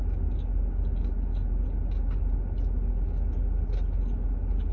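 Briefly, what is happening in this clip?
Steady low rumble and hiss of a car idling, heard from inside the cabin, with a few faint small clicks.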